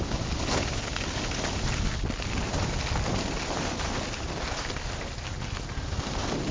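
Wind buffeting the microphone during a descent of a groomed ski slope, a steady low rumble over the continuous hiss of sliding on snow.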